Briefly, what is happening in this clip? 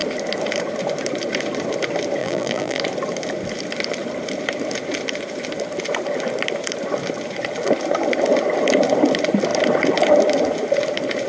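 Underwater sea ambience.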